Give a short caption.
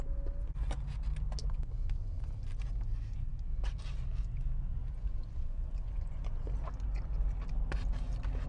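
Close-miked chewing and wet mouth sounds of someone eating fried rice and chicken, with short clicks and crackles throughout and a plastic fork scraping and picking in a styrofoam container. A steady low rumble lies underneath.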